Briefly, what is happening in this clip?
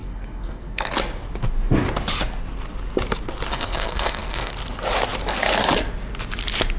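A cardboard box of 2020 Select Footy Stars Prestige trading cards being torn open and its foil packs handled, crinkling and rustling.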